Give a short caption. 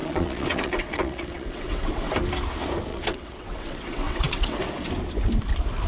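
Boat at sea: wind buffeting the microphone over a low rumble of boat and water noise.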